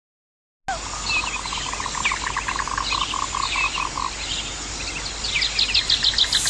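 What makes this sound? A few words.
animal calls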